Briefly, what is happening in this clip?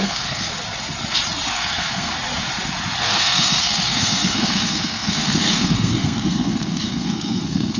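Wheat-flour batter sizzling on a hot iron tawa as it is spread thin by hand.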